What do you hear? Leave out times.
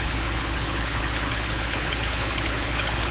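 Steady background hum, with a few faint light clicks of a small wrench on the carburetor's accelerator pump arm adjusting screw.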